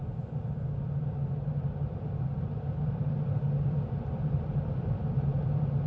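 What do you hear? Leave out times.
Electrolytic capacitor wired straight to mains power failing.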